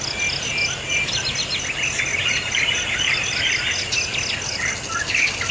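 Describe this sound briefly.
Many small birds chirping and twittering in quick, overlapping calls, over a steady, evenly pulsing high insect chirp.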